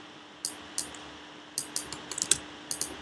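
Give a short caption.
Computer keyboard keys clicking in short quick runs with pauses between them, with a few sharper single taps, over a faint steady hum.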